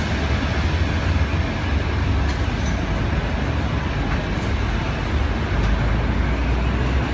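City vehicle noise: a steady deep rumble under a constant hiss, with a few faint clicks.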